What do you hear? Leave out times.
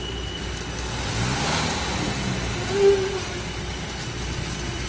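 Steady engine and road noise from inside a moving car.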